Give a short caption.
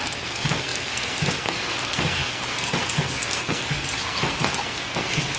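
Steady rain falling: an even hiss of rainfall dotted with many small drop ticks.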